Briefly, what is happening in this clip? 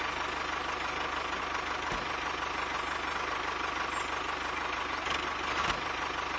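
Tractor engine running steadily.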